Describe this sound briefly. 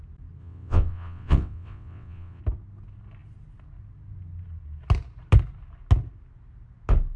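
A volleyball being hit repeatedly in solo passing and setting practice.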